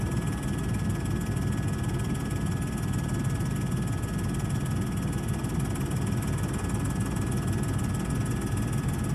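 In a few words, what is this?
aircraft engine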